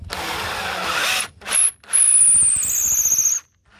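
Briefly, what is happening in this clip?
Cordless drill driving a thread tap into a hole in a redwood handle, cutting threads into the wood. It runs in short bursts.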